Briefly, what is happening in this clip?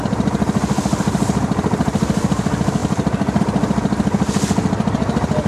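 Boat engine running steadily under way, with a fast, even beat.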